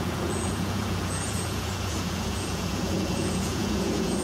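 Outdoor background: a steady low hum and rumble, with short faint high chirps every half second to a second.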